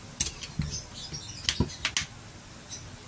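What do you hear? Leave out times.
Scattered clicks and clacks of a camping chair's metal frame poles and hard plastic hub being handled and slotted together, in irregular clusters with quieter stretches between.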